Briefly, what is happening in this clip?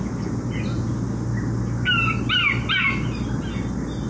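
Recorded bird calls played from a display button.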